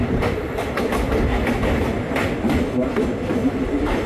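Passenger train running on the track: a steady rumble with irregular clicks and knocks of the wheels over rail joints.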